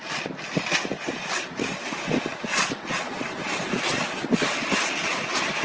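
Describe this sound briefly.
Street traffic noise: vehicle engines running, with frequent irregular knocks and rattles.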